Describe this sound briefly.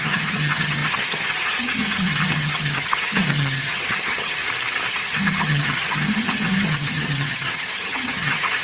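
Two whole fish shallow-frying in hot oil in a pan: a steady crackling sizzle.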